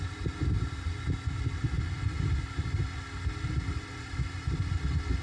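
Low, irregular rumbling and soft thuds under a steady electrical hum: the background noise of an open microphone on a call.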